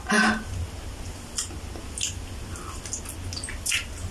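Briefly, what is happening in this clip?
A person chewing raw vegetables.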